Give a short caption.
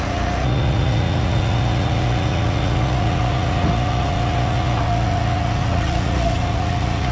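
Small gasoline engine of an Eastonmade Ultra log splitter running steadily, its note changing a few times as the hydraulic ram works through firewood rounds.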